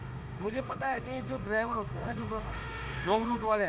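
A passing road vehicle rumbles and sounds its horn briefly, a steady tone lasting under a second about two and a half seconds in, under men talking.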